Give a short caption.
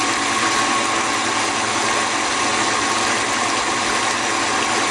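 KitchenAid stand mixer motor running steadily with a constant whine, its wire whisk spinning fast and beating hot sugar syrup and gelatin into marshmallow.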